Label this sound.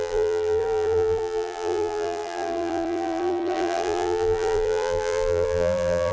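siren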